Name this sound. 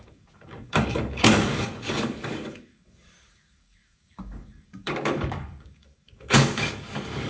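cordless drill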